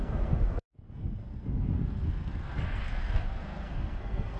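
A vehicle's low, steady rumble and wind on the microphone, heard from a rider sitting on the vehicle's roof. The sound cuts out for a moment about a second in, then carries on.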